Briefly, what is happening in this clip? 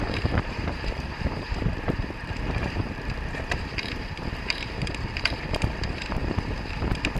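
Wind rushing over the microphone of a camera on a road bike riding in a racing pack, with mechanical clicking and rattling from the bicycle.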